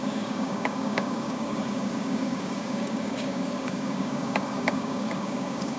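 Steady machine hum with a hiss, with a few faint clicks in pairs as a butcher's knife meets the cutting board while steaks are sliced from a beef top round.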